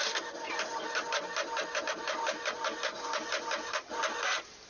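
Canon MG2440 Pixma inkjet printer running a test print: the print head carriage and paper feed clatter in a quick, even rhythm of about five clicks a second over a steady whirr, stopping about four and a half seconds in.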